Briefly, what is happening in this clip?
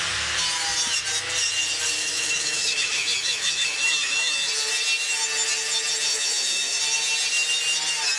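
Electric angle grinder with a wire wheel running steadily against a steel truck grille, brushing off rust and old paint to prepare it for primer. A steady motor whine under a harsh scrubbing hiss, with the pitch dipping slightly now and then as the wheel is pressed into the metal.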